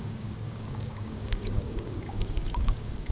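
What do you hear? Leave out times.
Lake water lapping and sloshing around a person wading waist-deep, over a low wind rumble on the microphone.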